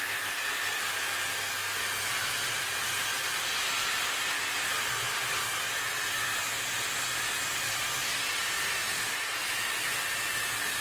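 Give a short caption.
Cheap benchtop table saw ripping a long board of black locust hardwood lengthwise: the motor and blade run steadily under load, with a high whine that wavers slightly as the blade works through the hard timber.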